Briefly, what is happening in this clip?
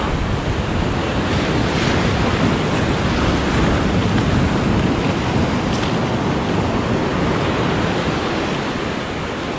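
Ocean surf breaking and washing up a sandy beach: two long surges of wave noise.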